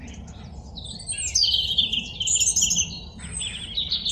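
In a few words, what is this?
songbirds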